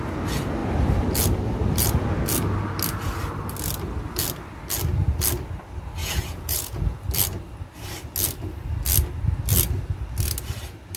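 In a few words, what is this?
ratchet wrench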